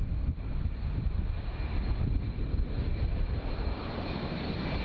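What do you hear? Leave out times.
Airbus A400M Atlas's four turboprop engines and eight-bladed propellers passing low overhead.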